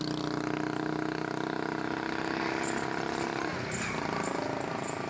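A motorcycle engine running steadily as the bike rides past close by; its note breaks off a little under three and a half seconds in.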